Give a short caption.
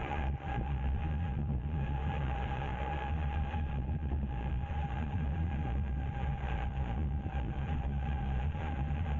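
Steady rush of wind and rolling-tyre noise as a bicycle rolls fast down a paved road, with wind buffeting the camera's microphone. A steady high whine rides over the noise.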